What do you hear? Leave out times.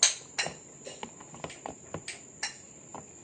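A plastic spatula clicking and knocking against a plastic tub while stirring a thick, creamy fruit salad: a run of irregular sharp clicks.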